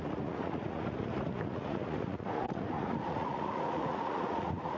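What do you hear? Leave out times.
Strong wind buffeting the camcorder microphone on a ship's open deck at sea, over a steady rush of wind and sea.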